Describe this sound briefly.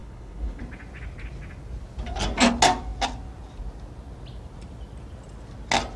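Hard objects handled and knocked about: clusters of sharp clicks, clinks and knocks, two to four at a time with pauses between, as a metal key and the test apparatus are handled by an orangutan.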